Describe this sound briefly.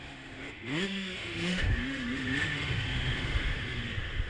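Husqvarna 125 two-stroke motocross bike's engine revving hard and dropping back again and again as it is ridden round a dirt track.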